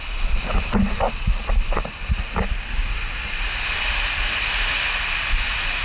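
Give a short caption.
Water rushing through an enclosed water slide tube as a rider slides feet-first down it, a steady hiss and rumble.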